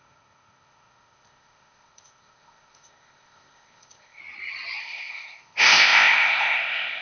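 A person draws a breath in, then lets out a long, loud exhale close to a headset microphone, sharp at the start and fading away, like a sigh while thinking. A few faint clicks come before it.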